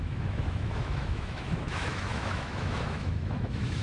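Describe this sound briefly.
Wind buffeting the microphone over the rush of water along the hull and wake of a sailing yacht under way. The water noise surges and eases irregularly.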